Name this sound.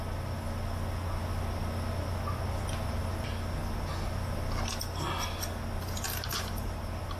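hand tools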